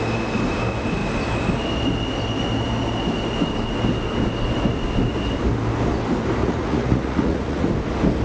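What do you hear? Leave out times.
NYC Subway R160 train pulling out and running past along the platform: a steady rumble and clatter of wheels on rail with a few sharp knocks.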